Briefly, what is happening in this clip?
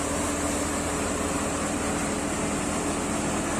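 Prachi axial-flow paddy thresher, driven by a tractor, running steadily while threshing paddy: a constant loud drone of the spinning drum and tractor engine mixed with the rush of straw and grain passing through the machine.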